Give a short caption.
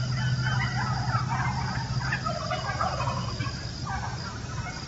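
Scattered calls from farm animals, honk-like and bleat-like.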